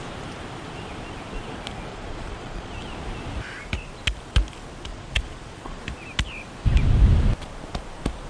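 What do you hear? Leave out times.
Wooden pestle pounding in a wooden mortar.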